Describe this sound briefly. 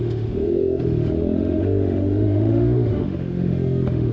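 Small four-stroke pit bike engine running under changing throttle.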